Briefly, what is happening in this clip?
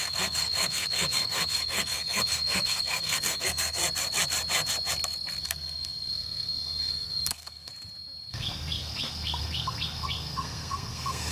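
Insects chirring steadily, with bamboo and wooden poles knocking, clacking and scraping as they are handled and dragged.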